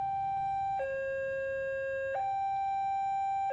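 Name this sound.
level crossing alarm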